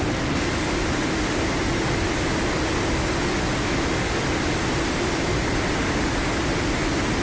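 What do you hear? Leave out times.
Electric-powered FPV aircraft in steady cruise: motor and propeller running with wind noise and a heavy, constant hiss, heard through the onboard camera's microphone over the analog video link. A steady low hum sits under the hiss throughout.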